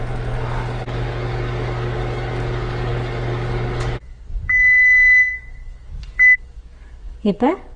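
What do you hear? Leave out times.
Microwave oven being set and run: three short keypad beeps.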